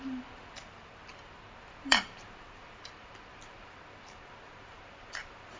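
Eating and dish-handling noises: a sharp click about one and a half seconds in, then a few faint ticks and taps while a plate is handled.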